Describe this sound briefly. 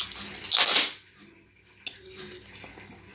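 Black heavy tape being pulled off its roll in several short rips.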